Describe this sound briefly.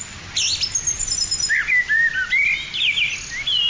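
Songbirds calling and chirping, faint, with several short chirps and a high trill.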